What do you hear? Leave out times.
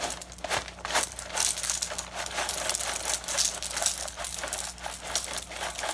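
Frosted flakes cereal pouring from the box's plastic liner bag into a bowl, with the bag crinkling and the dry flakes rustling. It is continuous and crackly, with several louder swells of pouring.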